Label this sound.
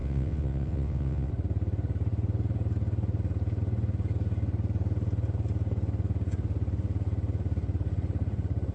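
ATV engine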